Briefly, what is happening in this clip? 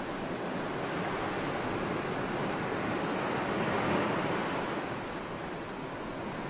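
Ocean surf breaking and washing up a sandy shore.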